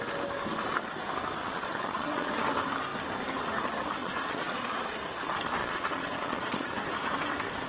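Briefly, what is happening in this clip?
Steady lapping and running water of a polar bear's pool.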